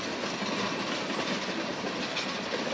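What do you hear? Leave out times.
Freight train rolling past.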